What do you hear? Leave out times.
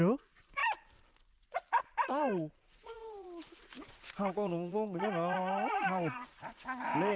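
Dog barking repeatedly in short sharp barks that rise and fall in pitch, among a man's speech.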